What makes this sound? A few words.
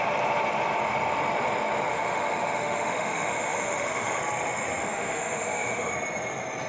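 model train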